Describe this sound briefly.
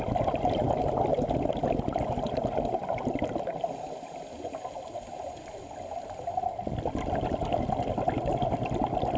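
Scuba diver's exhaled breath bursting from the regulator as a rush of bubbles, heard underwater.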